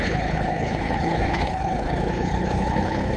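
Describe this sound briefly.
Go-kart engine heard from the driver's seat.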